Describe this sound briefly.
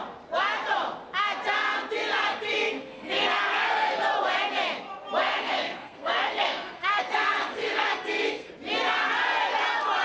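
A crowd of mostly women's voices chanting and shouting loudly together, in short phrases with brief breaks between them.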